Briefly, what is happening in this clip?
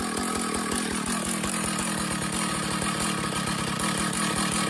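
Husqvarna 1100CD two-stroke chainsaw engine running fast and steady.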